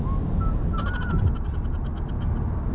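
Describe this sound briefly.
Steady low rumble of a moving vehicle.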